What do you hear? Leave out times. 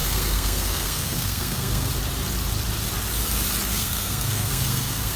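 Onion-and-spice masala frying in oil in a non-stick pan, a steady sizzling hiss, while a silicone spatula stirs it. It is the masala being fried down after a splash of water.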